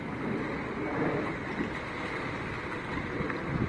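Steady rushing noise of wind and open water, with no distinct strokes or other events.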